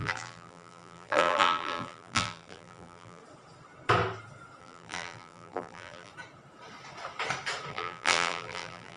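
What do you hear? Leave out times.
Kitchen clatter: scattered knocks and clinks of pots, pans and utensils being handled, a dozen or so sharp hits, some in quick clusters, over a faint steady tone.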